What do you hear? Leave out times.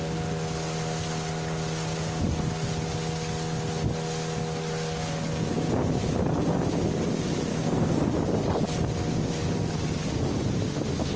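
Outboard motor pushing a wooden dugout boat along at speed.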